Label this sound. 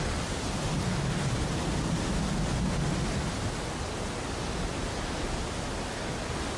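wind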